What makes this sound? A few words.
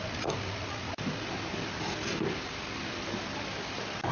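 nail gun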